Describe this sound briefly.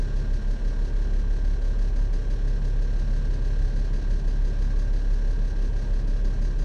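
Alexander Dennis Enviro500 MMC double-decker bus idling at a standstill, heard from inside the upper deck as a steady low engine hum.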